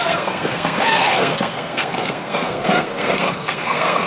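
RC rock crawler clambering over granite, its tyres and chassis scraping and scrabbling on the rock, with a louder stretch of scraping about a second in and a few sharp ticks.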